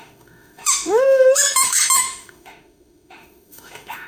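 Squeaker inside a plush candy-corn dog toy being squeezed: one long squeak that rises in pitch and holds, then a couple of quick short squeaks.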